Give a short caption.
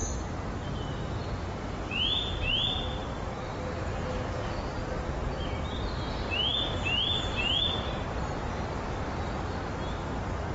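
Outdoor birdsong.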